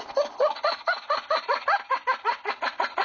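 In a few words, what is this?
dog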